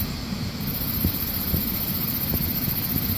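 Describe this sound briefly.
Air conditioner unit running with a steady low hum.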